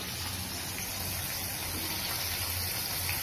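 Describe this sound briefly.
Chicken drumsticks deep-frying in hot oil.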